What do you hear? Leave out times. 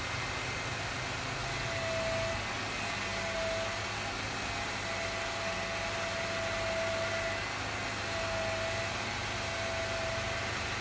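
Jeep Wrangler JKU's engine idling while the front wheels are steered from lock to lock.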